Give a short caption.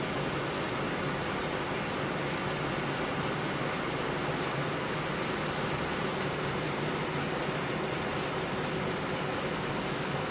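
Automatic spiral-wire fan grill welding machine running: a steady mechanical hum with a constant high-pitched whine, and a few faint short noises on top.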